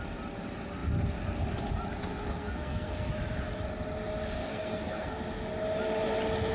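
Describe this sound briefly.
Steady low drone of a distant engine.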